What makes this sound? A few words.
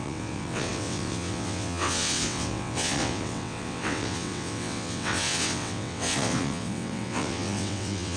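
packing machine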